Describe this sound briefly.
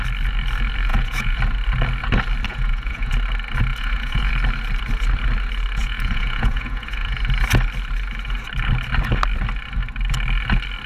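Downhill mountain bike descending a rough dirt trail, heard through action cameras riding with it: a continuous rumble and rush of tyres and wind, broken by frequent sharp rattles and knocks from the bike over the terrain.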